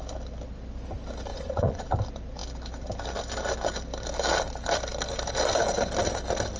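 A single knock on the table about two seconds in, then light, scattered rustling and crinkling of plastic packaging being handled.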